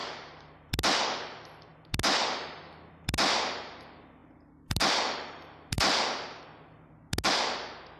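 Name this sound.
pistol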